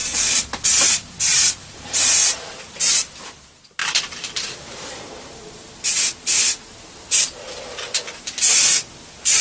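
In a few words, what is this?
spray can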